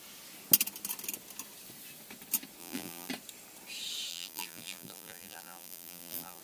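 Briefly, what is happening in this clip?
A small stainless steel cup being handled over a small burner on a steel tray: a few light metal clinks and knocks.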